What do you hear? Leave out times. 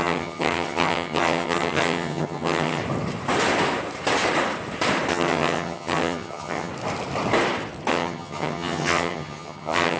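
Hailstones pelting down: a dense, irregular clatter of many hard impacts.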